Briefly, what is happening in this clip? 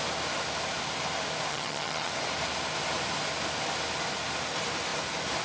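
6FW-PC2 corn peeling and milling machine running with a steady mechanical rush and hum. The sound changes abruptly.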